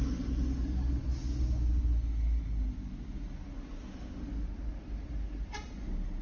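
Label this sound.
vehicle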